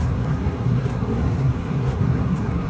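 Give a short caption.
Metal serving spoon scraping and clinking against a large aluminium pot while scooping out rice, with scattered sharp clicks over a steady low hum.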